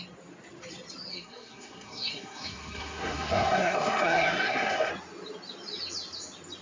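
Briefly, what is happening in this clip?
Small birds chirping in short, quick notes in the background.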